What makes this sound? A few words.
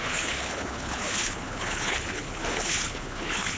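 wading footsteps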